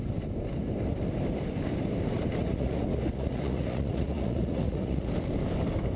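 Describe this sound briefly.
Sled runners rumbling and scraping over groomed snow, with wind on the microphone, heard muffled. Patchy, with dips and a few knocks, while the sled runs slowly.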